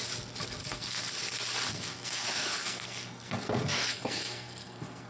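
Bubble-wrap plastic bag crinkling in several bursts as it is pulled off a lantern. About halfway through come a few light knocks as the lantern is handled on a wooden table, and the sound grows quieter near the end.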